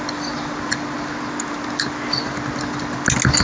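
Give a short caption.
Keystrokes on a computer keyboard: a few single, spaced-out taps.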